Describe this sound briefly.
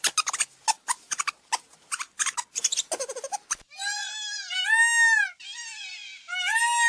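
Meerkats giving rapid, chattering clicks and chirps.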